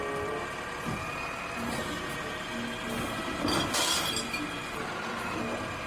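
Automated side-loader garbage truck running steadily while its arm lifts a wheelie cart and tips it into the hopper, with a brief loud clatter about four seconds in as the cart is raised and emptied.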